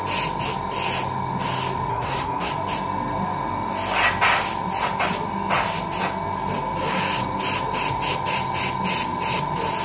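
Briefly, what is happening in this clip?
Airbrush spraying paint in short, rapid hissing bursts as the trigger is worked on and off.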